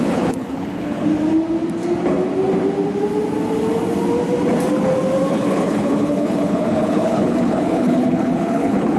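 Meitetsu electric train pulling out of an underground station platform: its traction motors whine, rising steadily in pitch as it accelerates over a running rumble of wheels on rail.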